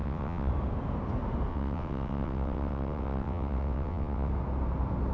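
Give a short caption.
Steady road and traffic noise heard from a moving bicycle on a city street, with cars passing.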